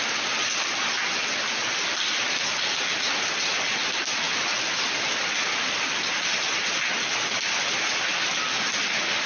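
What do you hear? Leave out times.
Steady rain falling on shallow standing water over muddy ground: a dense, even hiss of drops hitting the puddle's surface, dotted with sharper individual drop splashes.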